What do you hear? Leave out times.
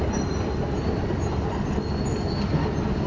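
Demolition excavators' diesel engines running steadily, with scattered metal clanks and short high squeals as steel roof sheeting and framework are torn and dropped.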